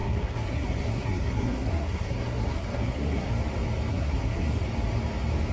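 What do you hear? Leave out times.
Beckett oil burner firing on a Slant/Fin Intrepid oil-fired cast iron boiler: a loud, steady rumble of flame and blower with a low hum underneath.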